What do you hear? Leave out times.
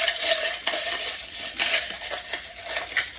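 Fingers stirring through a ceramic mug full of folded paper slips.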